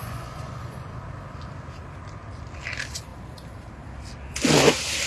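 A cast net is thrown, and its weighted rim hits river water with one short splashing rush about four and a half seconds in. Before that come faint scrapes and rustles of the net being handled, over a steady low hum.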